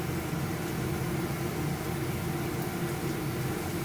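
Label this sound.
frying food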